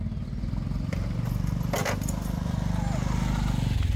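Small motorcycle engine running close by, growing steadily louder, with one brief sharp rattle about two seconds in.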